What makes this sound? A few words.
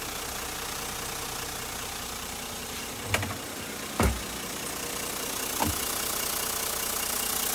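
bus engine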